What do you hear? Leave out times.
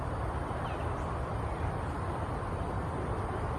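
Steady outdoor background noise with a low rumble, and faint, scattered calls of distant birds.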